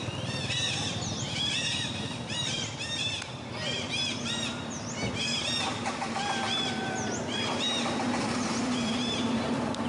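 Many short, high animal calls, each rising and falling, repeating and overlapping throughout, over a steady low hum.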